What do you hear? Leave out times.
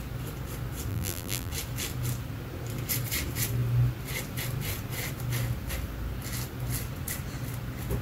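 Merkur 34C double-edge safety razor with an Astra SP blade scraping through lathered stubble on the first pass.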